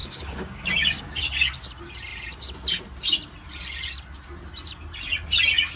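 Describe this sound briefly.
Parrot chirping, with a steady stream of short high calls in quick succession over a faint low rumble.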